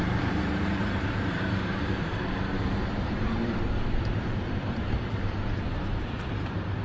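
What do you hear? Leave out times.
Road traffic noise from a busy street: a steady rush of passing cars.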